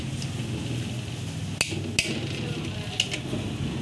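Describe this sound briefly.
Click-type torque wrench giving sharp metallic clicks in three quick pairs while it is handled and set by hand, over a steady low background hum.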